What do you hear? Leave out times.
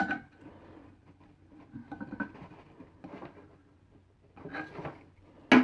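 Metal parts of a ceiling light fixture clinking and knocking as they are handled, with a screw and washer being fitted through the metal canopy and centre pipe. The knocks come irregularly, a few at a time.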